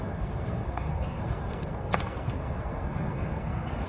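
A knife blade cutting into a wooden stick to carve a point: a few light clicks and one sharper snick about two seconds in, over a low steady background rumble that stops at the very end.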